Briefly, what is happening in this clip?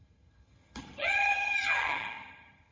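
A young karateka's kiai during a kata.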